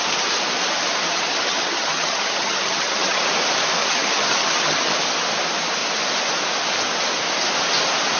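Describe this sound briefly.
Heavy rain pouring down, a steady dense hiss of falling and running water.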